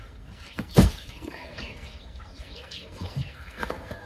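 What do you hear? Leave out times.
Firewood logs knocking as they are stacked onto a woodpile.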